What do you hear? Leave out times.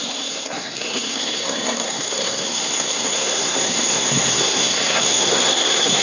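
Electric motor and gear drivetrain of an Axial SCX10 RC scale crawler whining steadily as it drives, over a rough rolling noise.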